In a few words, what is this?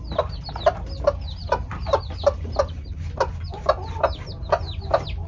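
hen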